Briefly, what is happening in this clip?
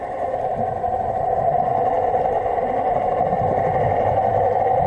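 Muffled underwater sound picked up by an action camera in its waterproof housing: a steady droning hum with a low, shifting rumble of water movement.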